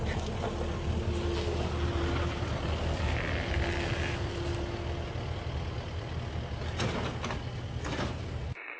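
Kubota SVL75-2 compact track loader's diesel engine running, with a low rumble and a steady whine over it, and a couple of sharp clanks near the end. In the last second it cuts off suddenly and gives way to crackling static.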